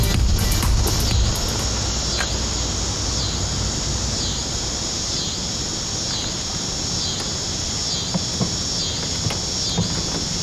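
Insects calling in a steady pulsing chorus, about one and a half high-pitched pulses a second, with a few faint clicks.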